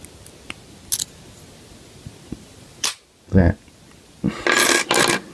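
Small metal lock-picking tools clicking faintly in the keyway of a Yale padlock. A single sharp metallic click comes about three seconds in, then near the end a short spell of dense metallic clinking and rattling as the brass padlock is handled.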